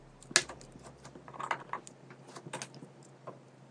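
A handful of faint clicks and taps from a smartphone mainboard being fitted by hand into the phone's frame.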